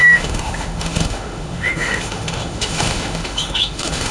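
Canaries giving short whistled call notes, a few single notes spread a second or two apart, the loudest right at the start, with a few sharp clicks from a small wire cage being handled.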